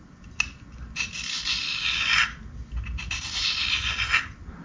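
Carbide lathe tool bit stroked by hand against a hone to put a very small nose radius on its tip: a short click, then slow scraping rubs of about a second each, three in all.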